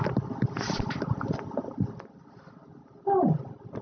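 A girl's voice making short non-word noises and clicks, then a pause and one short vocal sound that slides down in pitch.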